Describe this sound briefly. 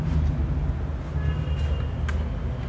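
Steady low rumble with a few short high-pitched tones, over the scrubbing of a duster wiping a whiteboard clean and a few light taps.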